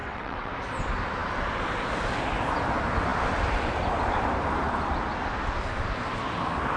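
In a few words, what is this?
vehicle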